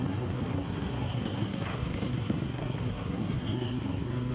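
City street ambience: a steady hum of traffic, with two faint short high squeaks, one about one and a half seconds in and one near the end.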